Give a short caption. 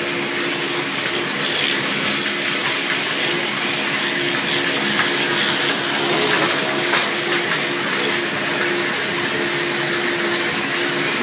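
Round-stick machine running, its rotary cutter head turning square wooden blanks into round shovel and broom handles: a steady rushing whir over a constant hum.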